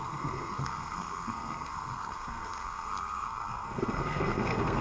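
Muffled underwater noise picked up through a GoPro's waterproof housing, with a burst of low bubbling from about four seconds in: a scuba diver breathing out through a regulator.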